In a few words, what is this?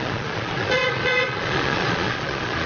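vehicle horn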